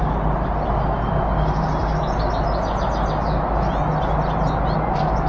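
Small birds chirping in quick repeated trills throughout, over a steady low background rumble with a faint constant hum.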